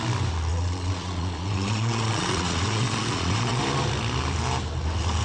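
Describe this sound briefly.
Engines of several modified compact demolition-derby cars running and being revved up and down again and again over a steady low drone.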